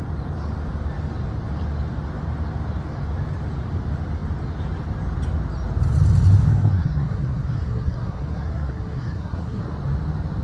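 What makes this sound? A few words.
ambient noise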